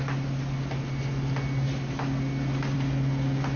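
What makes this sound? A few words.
footsteps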